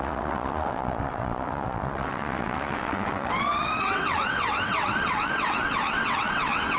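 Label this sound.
fire engine siren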